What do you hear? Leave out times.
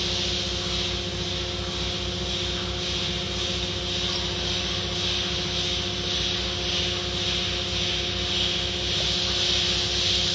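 Steady machine hum with a low throb and an even hiss above it, keeping the same level throughout.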